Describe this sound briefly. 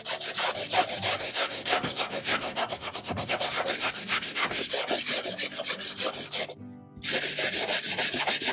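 An old nail file rubbing over inked, embossed cardstock in quick back-and-forth sanding strokes, lightly taking the ink off the raised pattern so it shows through.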